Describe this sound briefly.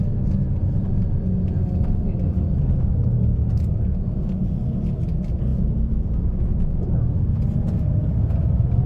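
Steady engine and road rumble inside a moving bus, with the engine's hum slowly rising and falling in pitch as the bus changes speed.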